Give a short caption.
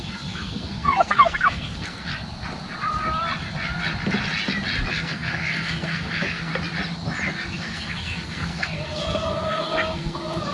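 Backyard poultry flock of chickens, turkeys and geese calling: scattered short calls and clucks.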